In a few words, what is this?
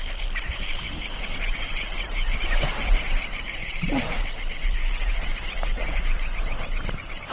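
hippo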